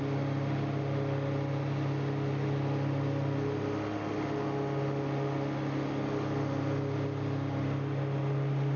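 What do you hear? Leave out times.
Tractor engine running steadily under load, driving a 12-foot Woods Turf Batwing three-deck rotary mower through tall, damp grass.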